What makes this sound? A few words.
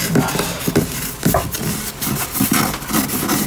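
scratching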